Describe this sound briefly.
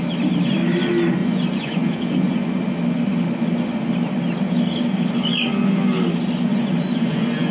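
Holstein calves mooing.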